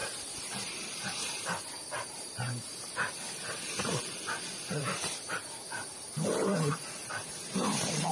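Small dog growling in short, separate bursts, loudest about six and a half seconds in.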